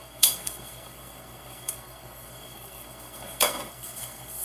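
Two short scrapes of a knife blade scoring a groove into a wooden marquetry panel, about three seconds apart.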